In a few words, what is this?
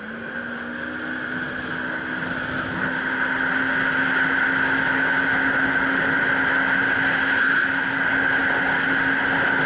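jet ski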